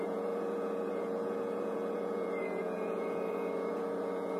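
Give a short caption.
Hitachi ZX125W wheeled excavator's engine and hydraulics running under load, heard from inside the cab: a steady hum with a constant whine, dipping slightly in pitch now and then as the boom lifts and swings.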